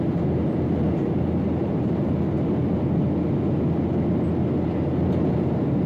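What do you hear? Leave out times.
Steady cabin noise inside a jet airliner in cruise: a constant low rush of engines and airflow over the fuselage.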